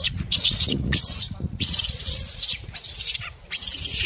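Baby macaque screaming: a rapid string of short, shrill squeals, one after another, some falling in pitch, over a low rumble.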